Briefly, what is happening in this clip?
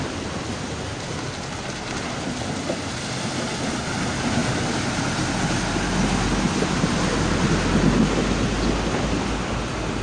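Motor vehicles wading through deep muddy floodwater: engines running while water sloshes and splashes around the wheels.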